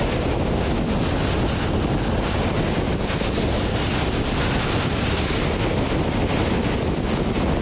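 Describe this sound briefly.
Steady, loud rush of wind buffeting a GoPro HERO8's microphone on a vehicle travelling at highway speed, mixed with road noise.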